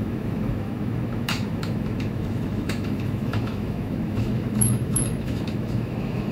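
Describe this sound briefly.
Small clicks and taps of hand tools against the printed plastic parts of a 3D printer's extruder as it is taken apart, over a faint low hum.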